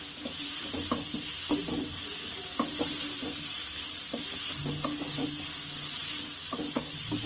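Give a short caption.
Chopped onions sizzling in hot oil in an aluminium kadai.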